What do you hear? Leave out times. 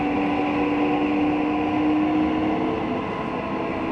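Cabin noise of a Korail 391000-series electric subway train under way: a steady running rumble with a motor whine that slowly shifts in pitch.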